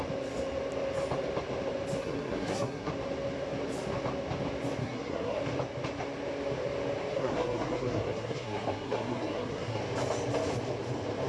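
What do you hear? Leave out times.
Seibu 2000-series electric train heard from inside the car, running at a steady speed: a steady hum of traction motors and gearing over the rumble of wheels on rail, with wheels clicking over rail joints now and then.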